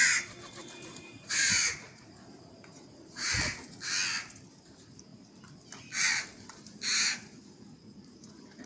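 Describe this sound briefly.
House crows cawing, about a dozen short harsh caws at irregular intervals, with rock pigeons cooing faintly underneath.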